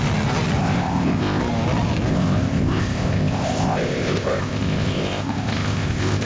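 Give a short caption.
Several motocross dirt bike engines running hard on the track, their pitch rising and falling as the riders rev, accelerate and back off.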